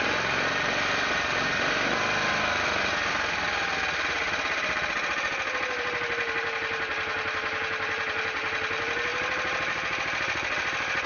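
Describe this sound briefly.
Motor Sich walk-behind tractor engine idling steadily.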